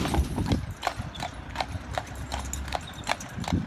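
A pair of Clydesdale horses' hooves clip-clopping on a paved road as they pull a carriage at a steady walk, with even hoofbeats at about three a second.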